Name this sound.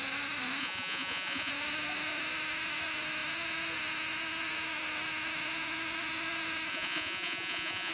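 Tesla coil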